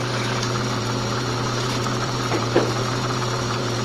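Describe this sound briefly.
Drill press with a hole saw cutting through an oak wheel blank.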